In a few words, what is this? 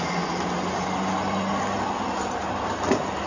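car engine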